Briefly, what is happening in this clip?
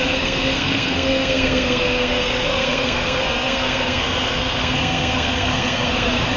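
MJX Bugs 3 quadcopter's four motors and propellers whining in flight on a 2S battery, heard from the camera mounted under the drone, over a steady rushing hiss.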